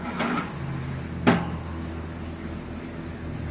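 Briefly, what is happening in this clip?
Stainless steel milk jug knocked down onto an espresso machine's metal drip-tray grate: a short swish.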